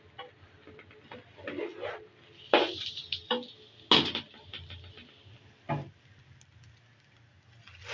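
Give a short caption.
A wooden spatula stirring and scraping raw rice and vegetables in a pot, in scattered short scrapes and knocks as the rice is fried dry.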